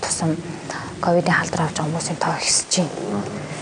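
Speech only: a woman speaking Mongolian in an interview.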